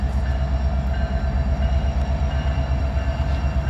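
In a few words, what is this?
train horn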